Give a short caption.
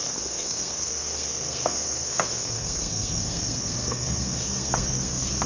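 A steady, high-pitched chorus of insects shrilling outdoors, with a few faint clicks.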